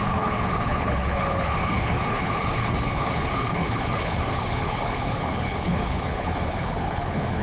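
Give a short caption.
Interior running sound of a Tokyu 5050 series commuter train in a subway tunnel: a steady wheel-and-rail rumble, slowing as it nears the terminus.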